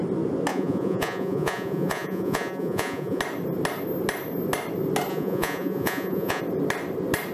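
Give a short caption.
Hand hammer forging a red-hot Damascus steel dagger blade on an anvil.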